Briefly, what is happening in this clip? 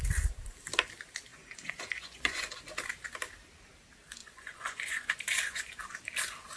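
A Pomeranian chewing and biting pieces of a soft pancake-style dog treat, with many small wet clicks and smacks of its jaws and licking of its lips.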